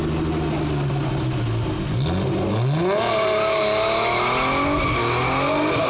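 Drift car's engine holding a steady note, then revved up sharply twice about two seconds in and held high with a wavering pitch as the car drifts through the hairpin. Tyres squeal under the engine from about three seconds in.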